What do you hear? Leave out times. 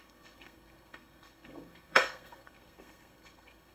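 People eating a meal by hand: faint chewing and small scattered clicks.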